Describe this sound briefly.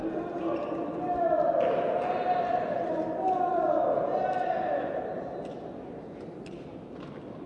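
A low hall murmur between badminton rallies.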